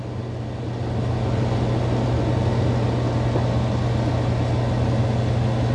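Robot vacuum running: a steady mechanical whir over a constant low hum, a little louder from about a second in.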